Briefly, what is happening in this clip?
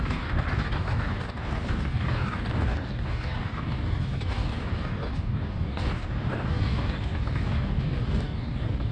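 Wind buffeting the microphone of a helmet-mounted GoPro as a mountain bike rolls down a loose dirt trail, with a steady low rumble of tyres over the ground.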